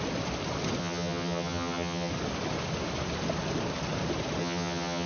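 Steady rush of a small river's flowing water, an even, unbroken noise.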